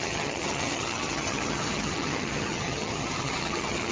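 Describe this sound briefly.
Small waves breaking and washing up a sand-and-pebble beach.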